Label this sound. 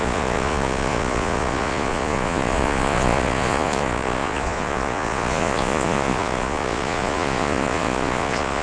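waves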